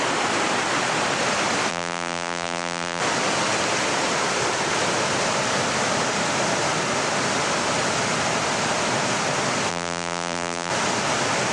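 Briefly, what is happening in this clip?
North Fork Quinault River rushing over a rocky bed: a steady, loud whitewater rush that holds even throughout.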